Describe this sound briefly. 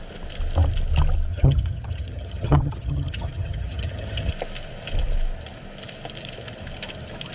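Water sloshing and rushing around a speargun-mounted camera just below the surface, in irregular low surges, with scattered small clicks and knocks.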